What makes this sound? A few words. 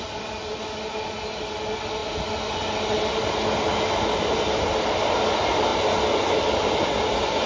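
freight train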